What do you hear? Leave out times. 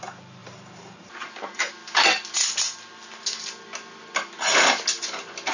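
Wooden workpieces and tools knocking and clattering on a workbench as they are handled: irregular clicks and knocks of varying loudness.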